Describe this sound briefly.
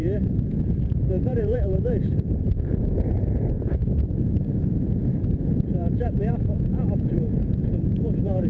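Steady low rumble of wind buffeting the microphone of a camera on a moving bicycle, with tyre noise from a wet tarmac path; a short knock now and then.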